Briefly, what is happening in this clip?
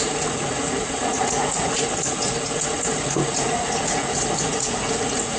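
Kitchen tap running a thin stream into the sink as a steady trickle, broken by quick, irregular little clicks and splashes as a cat laps water straight from the stream.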